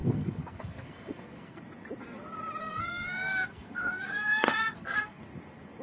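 Two drawn-out animal calls, each about a second long and slightly rising in pitch, the second following right after the first, with a few faint sharp clicks around them.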